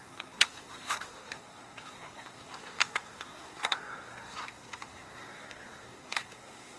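Hard plastic Lego parts of a brick-built toy revolver clicking and clacking as it is handled and its mechanism is worked: about a dozen irregular sharp clicks, the loudest about half a second in.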